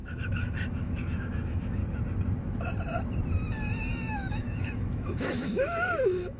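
A woman whimpering in pretend pain through clenched teeth: thin strained high whines, then a longer whimper that rises and falls about five and a half seconds in, over the steady rumble of a car cabin.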